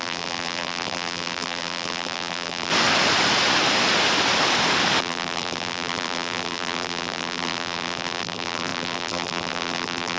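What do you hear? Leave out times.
Whitewater rapids rushing over and between boulders: a steady, loud rush of water.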